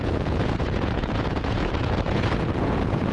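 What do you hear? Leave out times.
Skydiving freefall airflow blasting over the camera's microphone: a loud, steady wind rush, heaviest in the low end.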